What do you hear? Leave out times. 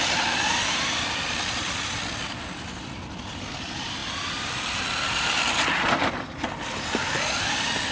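1/10-scale RC touring car running on asphalt: its electric motor and gears whine, rising in pitch again and again as it accelerates, over a rushing noise that swells and fades.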